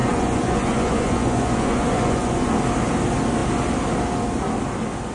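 Wire-recycling line running, with its blowers pushing air and material through cyclone separators: a loud, steady rush of machine noise with a thin high whine, fading out near the end.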